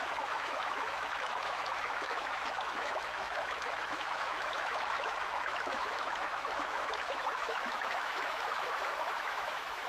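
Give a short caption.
Steady rushing hiss of running water, like a stream.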